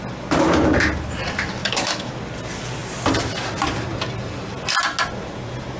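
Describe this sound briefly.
Metal stockpots being handled, with a handful of knocks and clatters.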